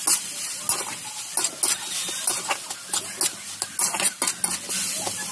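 Long metal spatula stirring cabbage and potato curry in a metal kadai, scraping and clinking against the pan in irregular strokes.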